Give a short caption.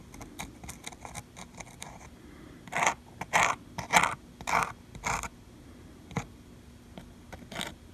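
Fine plastic nozzle of a squeeze bottle of black liner scratching over textured canvas in short strokes, faint.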